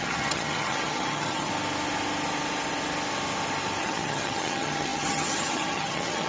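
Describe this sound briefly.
Hydraulic press power unit running with a steady multi-tone hum.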